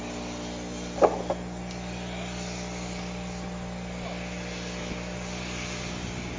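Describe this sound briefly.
A machine engine runs steadily at a constant pitch, with a few sharp clicks.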